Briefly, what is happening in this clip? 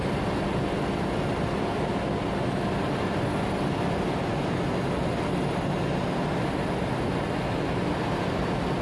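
Container ship engine-room machinery running normally at sea: a loud, even din with a steady low hum and no breaks.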